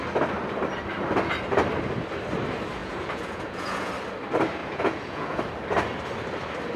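Freight train tank cars rolling past: a steady rumble of steel wheels on rail, broken by sharp clickety-clacks that come in pairs as wheelsets cross the rail joints.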